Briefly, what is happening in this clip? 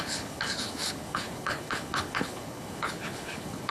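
Chalk tapping and scratching on a chalkboard as equations are written: quick irregular taps and strokes, with a couple of short pauses.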